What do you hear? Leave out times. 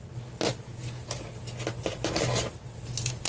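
Plastic markers being handled: a handful of sharp clicks from caps being snapped on and off.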